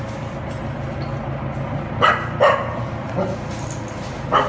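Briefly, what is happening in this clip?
Welsh corgi barking while herding dairy cows.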